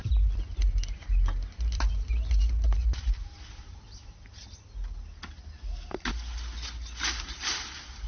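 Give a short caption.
Machete slashing at palm fronds.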